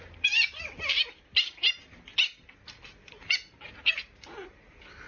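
French bulldog puppies squealing and yipping while they play-fight: a quick string of short, high-pitched cries.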